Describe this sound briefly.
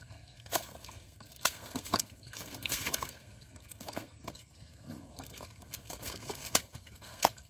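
Bare hands splashing and sloshing in shallow muddy water, with irregular sharp wet slaps, as catfish are grabbed out of the mud.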